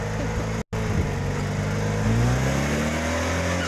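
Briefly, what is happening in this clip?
Garden tractor engine running and revving up and down as it is driven hard.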